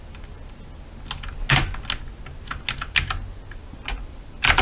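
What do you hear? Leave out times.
Computer keyboard typing: scattered, irregular keystrokes with short pauses between them, as a line of code is edited.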